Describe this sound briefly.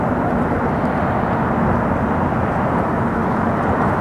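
Distant jet noise of a four-engined Airbus A380 climbing away after takeoff.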